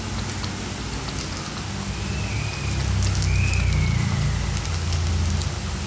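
Cats eating wet food from bowls: faint wet chewing, licking and crackling clicks over a low rumble that swells about halfway through, with two short faint high chirps near the middle.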